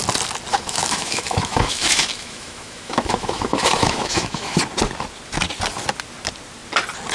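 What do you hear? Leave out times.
Cardboard hobby box of trading cards torn open and its wrapped packs handled.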